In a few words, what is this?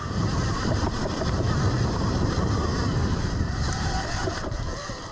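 dirt bike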